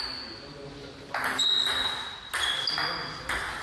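Table tennis rally: the ball clicks off the bats and bounces on the table, about every half second to second. Each hit leaves a short, high ringing ping.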